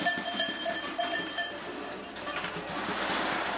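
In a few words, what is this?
tin cans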